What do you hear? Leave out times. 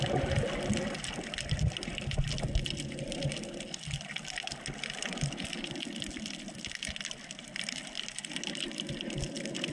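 Water moving around a GoPro camera while snorkeling, heard as a steady wash of water noise with many small crackling clicks.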